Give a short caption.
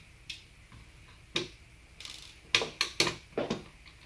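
Light clicks and taps of small screws and parts of an M24 gel blaster being handled on a wooden bench during disassembly.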